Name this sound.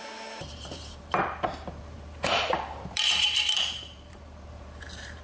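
blender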